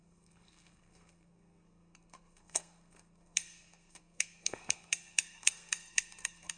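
A heavy-duty dispensing gun for a two-component mortar cartridge being loaded and worked: a few separate sharp clicks as the cartridge goes in, then a quick even run of metal clicks from the gun's trigger and ratchet mechanism, about four a second, stopping near the end.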